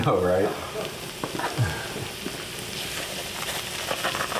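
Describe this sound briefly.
A raw block of ground beef sizzling in hot oil in a pan.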